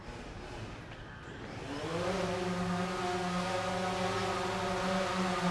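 DJI Phantom 3 quadcopter's four motors spinning up: faint at first, then rising in pitch and loudness about one and a half seconds in to a steady pitched buzz as the drone goes up.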